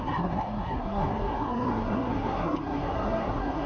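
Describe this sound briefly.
Cross-country rally car's engine running hard on a special stage, its pitch climbing and dropping again and again as the driver accelerates, shifts and lifts. A steady rush of tyre and road noise runs underneath.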